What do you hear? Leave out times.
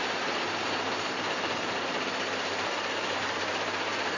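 Loram shoulder ballast cleaner running as it moves slowly along the track. It makes a loud, steady, dense mechanical noise over a low engine hum.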